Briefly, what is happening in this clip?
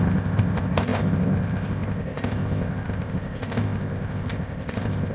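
Riding lawn tractor's engine running steadily at idle.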